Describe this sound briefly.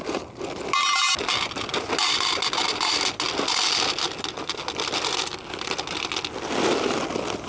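Plastic pasta bag crinkling as it is handled.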